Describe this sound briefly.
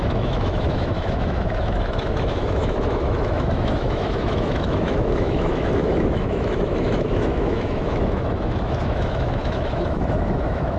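Off-road gravity kart rolling fast downhill on a loose gravel and slate track: a steady, loud rumble and rattle of its big knobbly tyres on the stones and the frame shaking over them.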